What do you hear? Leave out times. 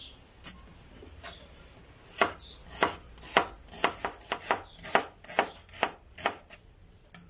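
Chef's knife slicing an onion on a bamboo cutting board.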